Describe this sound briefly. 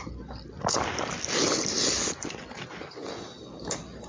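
Close-miked chewing and mouth smacks of a man eating watered rice by hand, a string of short wet clicks.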